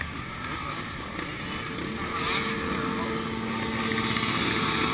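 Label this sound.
motorcycle engine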